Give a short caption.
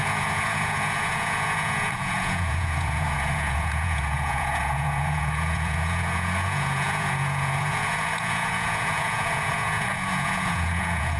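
Dirt-track Pro Stock race car's engine running at racing speed, heard from a hood-mounted camera with a lot of wind noise.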